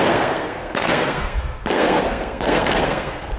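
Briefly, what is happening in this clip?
Klasek Air Show, a 49-shot 20 mm fan-shaped fireworks cake, firing.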